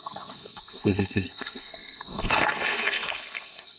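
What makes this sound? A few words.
water splash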